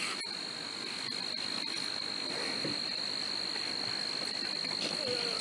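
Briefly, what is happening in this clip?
Gloved hands scraping and pushing loose dry dirt over a rifle.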